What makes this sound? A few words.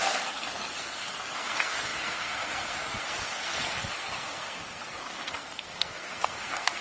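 wind and waves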